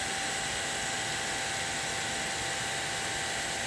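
Kranzle K1622 TS electric pressure washer running, its high-pressure water jet giving a loud, steady hiss with a faint whine under it. The water spray is louder than the quiet motor and pump.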